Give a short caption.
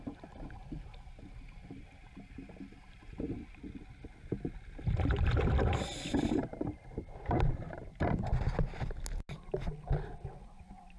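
Muffled water movement heard through a waterproof camera housing underwater.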